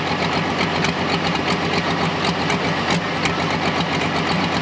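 Diesel engine of a pro stock pulling tractor idling steadily, its exhaust stack smoking lightly, with no revving.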